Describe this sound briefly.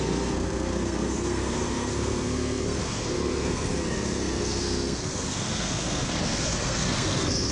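Kart engine running hard, its pitch rising and falling again and again as the kart accelerates on the straights and slows for corners.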